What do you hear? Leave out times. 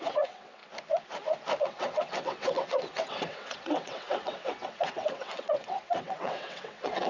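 Long metal bolt squeaking and clicking in the boat's wooden stem as it is twisted and drawn out with pliers: a quick, irregular run of short squeaks.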